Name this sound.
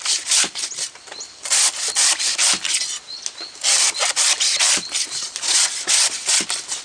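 hand tool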